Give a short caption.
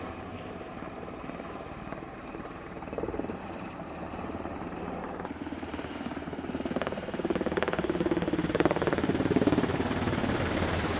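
U.S. Navy Sikorsky MH-60 Seahawk helicopter flying past with the chop of its rotor and the whine of its turbines.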